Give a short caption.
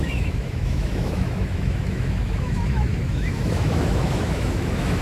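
Small waves breaking and washing onto a sandy beach, with steady wind buffeting the microphone in a low rumble.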